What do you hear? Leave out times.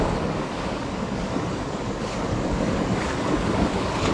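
Sea surf washing and breaking against rocks, swelling and easing, with wind buffeting the microphone.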